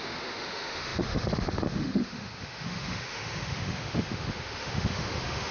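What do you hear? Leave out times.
Small waves breaking and washing up a sandy beach, with wind gusting against the microphone in irregular low rumbles.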